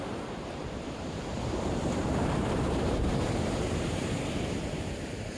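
Ocean surf: a wave swells, breaks and washes back, loudest about halfway through, with wind rumbling on the microphone.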